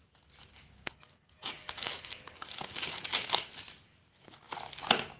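Plastic shrink wrap crinkling and tearing as it is pulled off a cardboard sweets box, in irregular bursts, loudest near the end.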